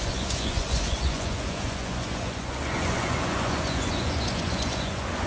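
Outdoor nature ambience: a steady hiss of background noise with faint high-pitched animal chirps scattered through it, and a short run of quick, evenly spaced chirps about halfway through.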